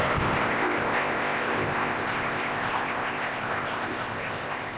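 Large theatre audience applauding steadily, easing off slightly near the end.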